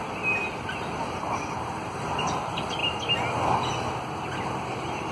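Twenty-eight parrots (Australian ringnecks) feeding and chattering softly: a few short chirps scattered through, over a faint steady hiss.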